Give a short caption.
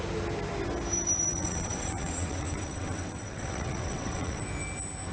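London Underground Central Line tube train braking to a stop at the platform over a steady rumble.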